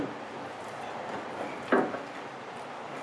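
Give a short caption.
Metal clunks and knocks of a steering rack-and-pinion unit being pushed up and fitted into its mounts under a pickup truck's front frame.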